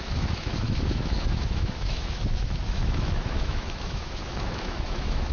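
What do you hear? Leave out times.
Heavy rain pouring down in a steady hiss, with wind buffeting the microphone in a low, fluttering rumble.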